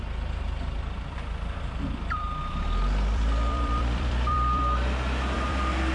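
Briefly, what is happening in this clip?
Heavy diesel machine running, with its reversing alarm beeping at an even pace in two runs.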